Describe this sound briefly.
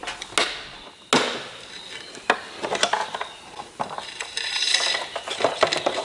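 Hands working apart the plastic halves and flaps of a BMW 2002 heater box.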